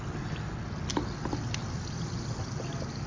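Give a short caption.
Sparkling water poured into a glass and fizzing steadily, with a few sharp clinks of glass.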